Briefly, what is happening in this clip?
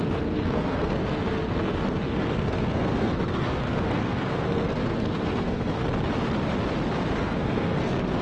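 Suzuki GSX-R1000R inline-four on a Brock's Performance full titanium exhaust.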